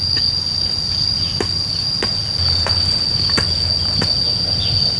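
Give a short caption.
Steady high-pitched drone of insects.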